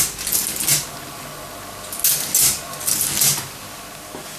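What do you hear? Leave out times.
Meccano ratchets clicking as a hand lever advances the machine's word-label caterpillar tracks one link at a time.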